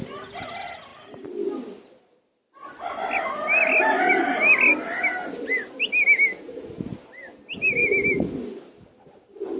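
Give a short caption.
A mixed flock of young chicken chicks and ducklings peeping, many short high cheeps overlapping, over lower repeated calls of older birds.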